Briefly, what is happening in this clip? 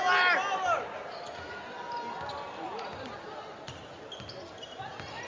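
Live basketball game sound in a gym: the ball bouncing on the hardwood and sneakers squeaking, under shouting from players and crowd.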